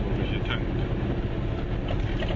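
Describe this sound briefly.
Engine of a Goggomobil, a small air-cooled two-stroke twin, running steadily as heard from inside the car. It keeps running unbroken while the car rolls slowly up to the fuel pumps and stands there.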